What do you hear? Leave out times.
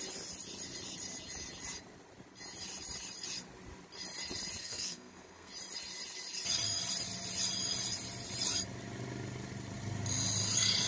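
Steel knife blade ground on a spinning bench grinding wheel: a steady rasping hiss of metal on the stone.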